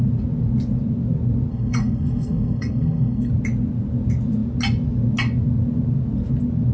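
Eating sounds close to the microphone: about a dozen short, sharp clicks and smacks at irregular spacing, the loudest two about five seconds in, over a steady low hum.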